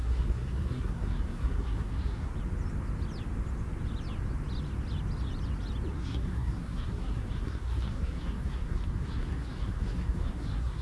berlin: mergenthalerring - A100 - bauabschnitt 16 / federal motorway 100 - construction section 16: destroyed allotment
sparrows, crows, local trains, steps in the frozen snow and the distant drone of traffic
the motorway will pass through this point
the federal motorway 100 connects now the districts berlin mitte, charlottenburg-wilmersdorf, tempelhof-schöneberg and neukölln. the new section 16 shall link interchange neukölln with treptow and later with friedrichshain (section 17). the widening began in 2013 (originally planned for 2011) and will be finished in 2017.
sonic exploration of areas affected by the planned federal motorway a100, berlin.
january 2014